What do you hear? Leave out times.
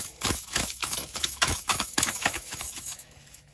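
Tarot cards being shuffled and handled on a cloth-covered table.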